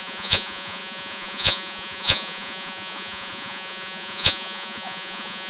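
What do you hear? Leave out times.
Five sharp, irregularly spaced clicks of a computer mouse.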